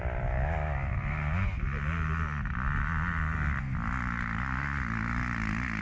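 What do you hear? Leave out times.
Several enduro dirt bikes' engines running and revving, pitch rising and falling with the throttle.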